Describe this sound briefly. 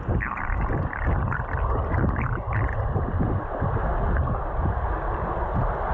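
Muffled underwater rushing and rumble of pool water, picked up by a camera held underwater.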